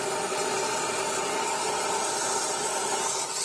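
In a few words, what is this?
gas torch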